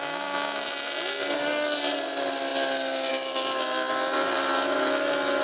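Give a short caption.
Two drag-racing motorcycles' engines at the starting line.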